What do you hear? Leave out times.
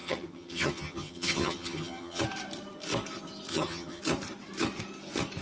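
Kitchen knife slicing a leek into rings on a wooden cutting board.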